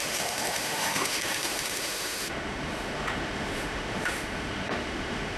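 Hand-carving a wooden spoon: a blade takes a quick run of small cutting clicks for about three seconds, then three single cuts spaced about a second apart.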